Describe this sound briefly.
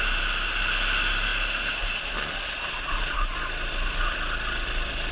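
Go-kart engine running hard around the lap, its revs rising and falling a little through the corners, heard from the driver's helmet camera with wind rumbling on the microphone.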